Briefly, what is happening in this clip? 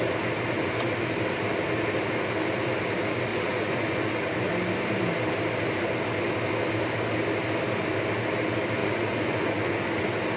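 Covered frying pan of Indian lettuce cooking on the stove: a steady hiss of steam with a low hum beneath it.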